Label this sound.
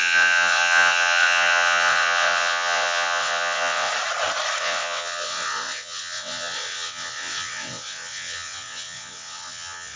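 sizzling sauce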